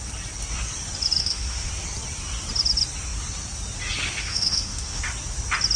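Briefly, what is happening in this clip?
Insects droning steadily, high-pitched.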